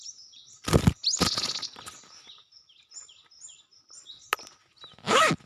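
Small birds chirping: quick, short, high chirps repeated over and over. Loud knocks and rustles come about half a second in and again near the end, with a sharp click just before the last one.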